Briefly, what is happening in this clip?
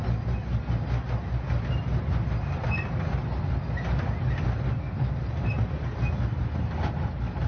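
Ride-on miniature passenger train running steadily along its track, heard from a car on board: a continuous low drone with wheels clicking lightly over the rails.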